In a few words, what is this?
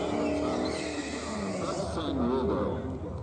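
car engine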